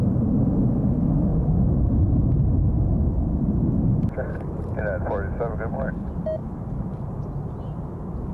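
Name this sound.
jet airliner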